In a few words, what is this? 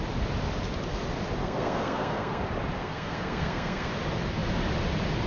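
ocean waves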